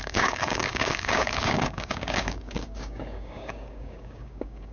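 Foil trading-card pack wrapper crinkling as a stack of cards is pulled out of it, a dense crackle for the first two and a half seconds, then a few faint clicks of cards being handled.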